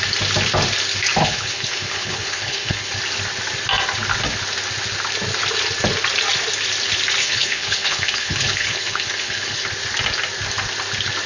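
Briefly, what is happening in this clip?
Hot vegetable oil sizzling steadily in a frying pan as fried beef sausages are lifted out with a metal skimmer. A few short clicks of the skimmer against the pan.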